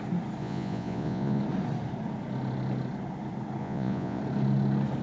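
Engine hum and road noise heard from inside a vehicle's cab while it drives slowly, a steady low drone that swells and eases slightly.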